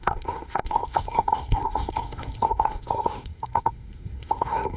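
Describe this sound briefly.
Fresh ginger and garlic being crushed and ground on a stone slab with a hand-held grinding stone (shil-nora): crunching, scraping strokes of stone on stone. The strokes come in three runs.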